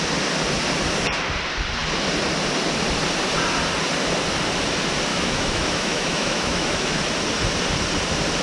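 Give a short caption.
Waterfall pouring into a rock pool.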